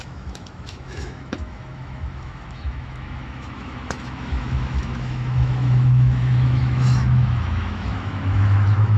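A motor vehicle's engine hum that swells about halfway through, then drops in pitch near the end, with a few faint clicks before it.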